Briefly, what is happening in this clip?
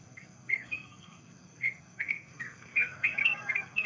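Wild birds chirping: many short, sharp chirps in quick succession, with softer chattering calls in patches and a steady high hiss underneath.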